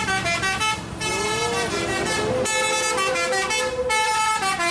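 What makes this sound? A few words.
bus horn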